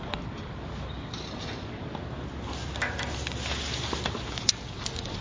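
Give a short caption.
Outdoor ambience: a steady low rumble with a few scattered light clicks and taps from someone walking on a concrete sidewalk.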